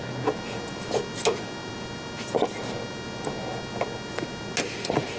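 Irregular light clicks and taps of hands working a plastic wiring-harness connector, pressing its locking tab and turning its cam lever to unplug it. The loudest click comes about two and a half seconds in, with another sharp one near the end.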